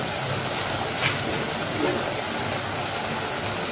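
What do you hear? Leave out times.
Onion-tomato masala frying in oil in a steel kadai, with red chilli powder and turmeric just added: a steady sizzle with a few faint ticks.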